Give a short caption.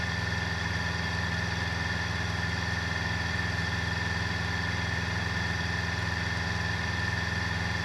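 Grumman American AA-1 Yankee's four-cylinder Lycoming piston engine and propeller droning steadily in flight, heard from inside the cabin. The pitch and level hold constant throughout.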